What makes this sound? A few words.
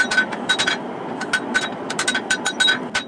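hammer on anvil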